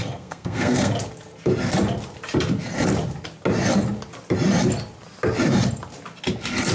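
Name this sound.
rasp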